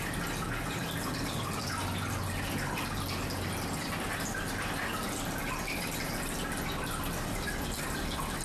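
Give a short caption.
Steady trickle of water with scattered small drips.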